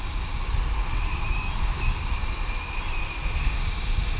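Steady rush of wind buffeting the camera microphone over the roll of longboard wheels on asphalt at downhill speed.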